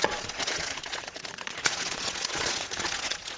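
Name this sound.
plastic bag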